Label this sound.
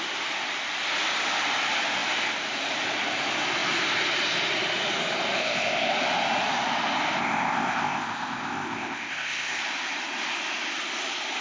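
jet engine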